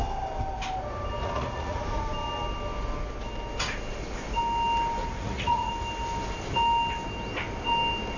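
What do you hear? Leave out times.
Chemins de fer du Jura ABe 2/6 electric railcar running, heard from the cab.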